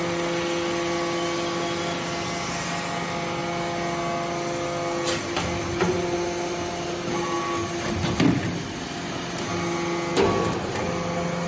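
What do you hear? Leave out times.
Hydraulic briquetting press running as it compacts metal chips into round pucks.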